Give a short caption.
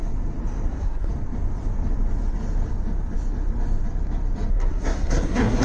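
Steady low rumble of road and wind noise inside a moving car with a side window down.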